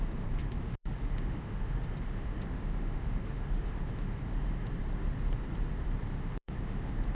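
Steady low rumble of classroom room noise with faint light ticks of a stylus on a tablet screen as handwriting is added. The sound drops out completely for an instant twice, about a second in and at about six and a half seconds.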